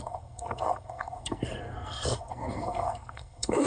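Mostly quiet pause with a few faint, short clicks and soft breath-like noises scattered through it; a man's voice starts again just before the end.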